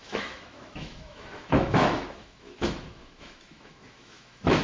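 Several irregular knocks and thumps, the loudest about two seconds in and another strong one near the end.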